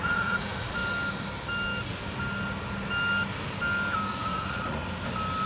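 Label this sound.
backup alarm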